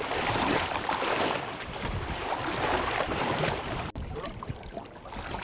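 Sea water slapping and sloshing against the hulls of two small boats, with wind buffeting the microphone. The sound drops out for a moment about four seconds in, then carries on.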